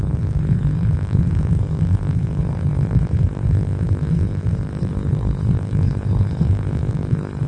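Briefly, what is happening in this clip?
Low, uneven rumble with a steady electrical hum from a nest-box camera's microphone; no bird sounds stand out.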